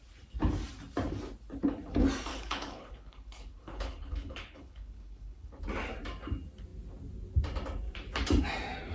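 A man doing a set of pull-ups on a freestanding pull-up station: short, scattered sounds of effort and light knocks from the frame, spaced irregularly over several seconds.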